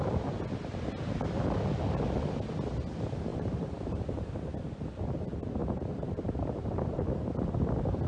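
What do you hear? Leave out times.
Heavy surf breaking and washing up a beach, mixed with strong gusty wind buffeting the microphone. The noise swells and eases in surges, two of them louder and lower than the rest.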